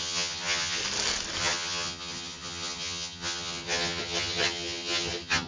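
Continuous irregular rustling and crinkling of items being handled and sorted through, with a faint steady low hum underneath.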